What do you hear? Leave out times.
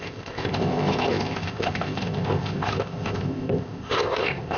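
Scattered metallic clinks and knocks of tools and parts being handled while the engine and transaxle are lowered out from under a car, a few sharp strikes at a time.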